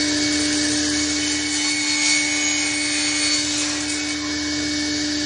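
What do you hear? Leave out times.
Table saw running at a steady hum, cutting through a glued-up panel of wood strips on its sliding table.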